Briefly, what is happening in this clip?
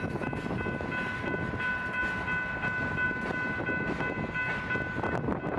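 Loaded freight cars of a BNSF manifest rolling past: tank cars and covered hoppers, with a continuous rumble and clatter of steel wheels on rail. A steady high ringing tone holds over it throughout.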